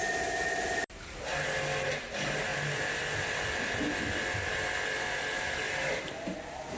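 Steady machine whine from a running motor, broken by an abrupt cut about a second in, after which a similar steady whine carries on and eases near the end.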